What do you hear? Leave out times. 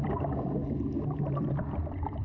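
Ambient underwater-style soundtrack bed.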